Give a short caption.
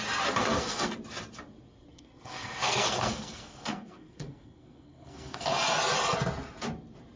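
Wire-rack trays being slid into a Cosori food dehydrator, with a run of short scraping rattles.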